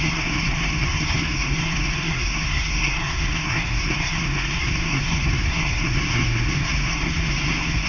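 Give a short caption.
Motorcycle cruising at highway speed: a steady engine drone under constant wind and road rush.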